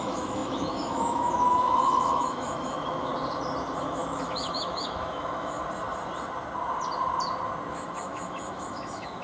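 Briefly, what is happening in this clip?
Class 323 electric multiple unit accelerating away, its electric traction whining with a few short rising tones and fading steadily into the distance. Birds chirp and sing over it.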